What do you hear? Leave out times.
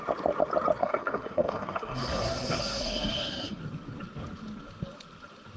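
Scuba diver breathing through a regulator underwater: a long rush of exhaled bubbles.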